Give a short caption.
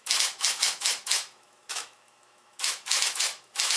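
Sears Medalist Electric 12 electric portable typewriter, a Smith-Corona 5TE mechanism, being typed on: fast runs of sharp typebar strikes.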